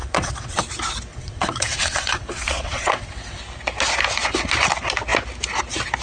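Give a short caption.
Paper crinkling and rustling with scattered sharp clicks and knocks as a QRS paper piano roll in its paper wrapper is handled at a player piano's spool box.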